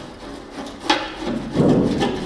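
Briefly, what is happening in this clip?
Hand screwdriver turning a rusty screw out of a sheet-metal oven shell: grinding, scraping metal as the screw breaks loose, with a few small clicks.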